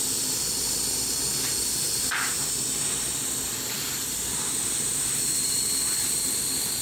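Steam hissing steadily through the brass valves and piping of a miniature steam plant, rising as a valve is opened by hand. There is a single sharp click about two seconds in.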